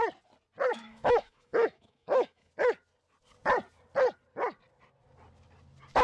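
German Shepherd Dog barking repeatedly, short sharp barks about two a second, nine or so in a row, then a pause of over a second and one more loud bark near the end.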